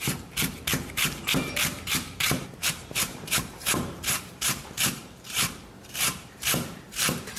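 Cleaver mincing fresh ginger on a wooden chopping board: steady, sharp knocks of the blade on the wood, about three a second, slowing a little and then stopping shortly before the end.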